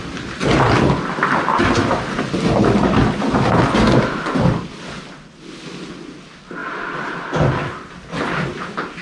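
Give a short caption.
Irregular knocks and scrapes of someone moving about and handling things in a small room.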